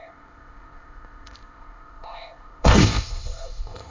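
Civil War cannon firing once about two and a half seconds in: a single sudden, very loud blast that dies away over about a second with a trailing echo.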